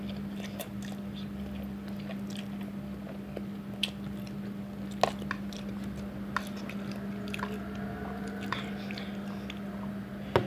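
A person chewing mouthfuls of instant fried noodles, with a few sharp clicks of a metal fork against a plastic container, over a steady low hum.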